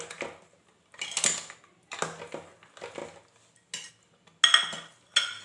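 Steel ladle scraping and clinking against a stainless-steel pot while stirring sugar drops into thick boiled milk: irregular metal strokes about once a second, the loudest pair near four and a half seconds in.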